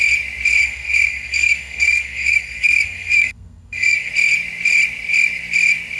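Cricket chirping: one high chirp repeated evenly about twice a second, with a brief break a little past halfway.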